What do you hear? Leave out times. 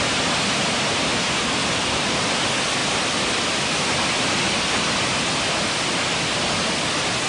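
Rolls-Royce Marine Spey gas turbine running on a test stand: a loud, even rushing noise with no distinct tones.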